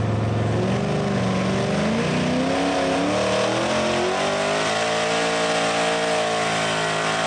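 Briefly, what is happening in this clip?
Pickup truck engine at full throttle pulling a weight-transfer sled.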